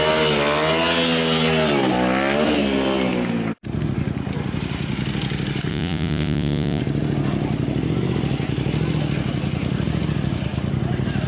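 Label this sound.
motorcycle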